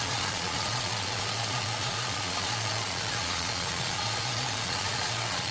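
Ford 200 straight-six with throttle-body fuel injection idling at about 750–790 rpm, a steady, slightly uneven burble.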